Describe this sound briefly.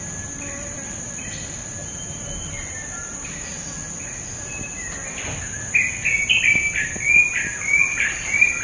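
Tropical forest ambience: birds calling in clusters of short repeated chirping notes over a steady high-pitched insect drone.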